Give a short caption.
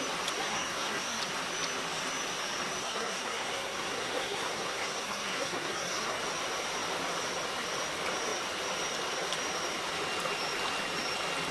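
Steady rushing of running water, like a nearby stream.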